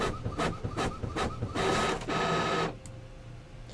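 A printer running, with a quick, even, rhythmic chatter over a steady whine. It stops about three seconds in.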